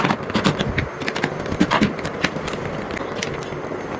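Small screwdriver driving screws into the plastic handle of an electric mosquito racket, with light clicks and taps of the plastic casing, busiest in the first two seconds.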